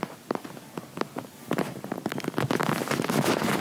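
Handling noise from a handheld camera being moved: scattered clicks and knocks, sparse at first, then denser and louder over the last two seconds.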